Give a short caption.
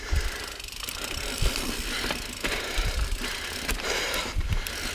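Niner Jet 9 RDO mountain bike riding dirt singletrack: steady tyre noise on the trail, with scattered knocks and rattles from the bike over bumps.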